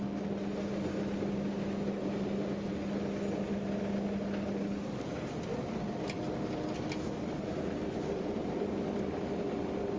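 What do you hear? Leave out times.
Traction elevator car running in its shaft.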